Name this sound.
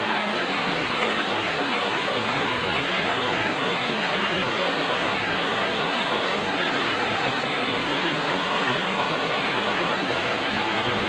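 river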